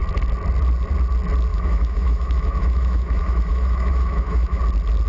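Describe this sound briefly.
Loud, steady wind buffeting the microphone of a handlebar-mounted action camera on a moving road bike, mostly a heavy low rumble, with the hiss of tyres on asphalt.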